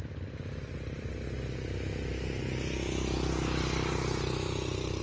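A small motorbike passing close by: its engine and tyre noise swell to a peak about three and a half seconds in, then fade, over a steady low rumble.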